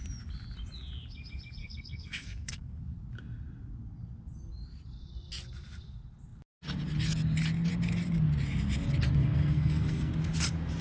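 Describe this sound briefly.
A small homemade paint-can wood-gas stove burning wood pellets outdoors.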